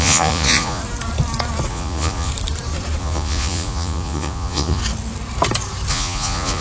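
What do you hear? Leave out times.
Honeybees buzzing in an open Layens hive: a low, steady hum, with a few light clicks and knocks.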